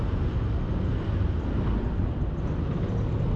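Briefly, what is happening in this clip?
Steady road traffic noise, a constant low vehicle rumble.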